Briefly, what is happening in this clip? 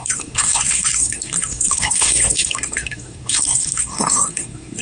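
Water splashed by hand over a plastic gold pan and dripping back into a bucket below, in repeated irregular splashes and trickles, as the concentrate in the pan is washed down.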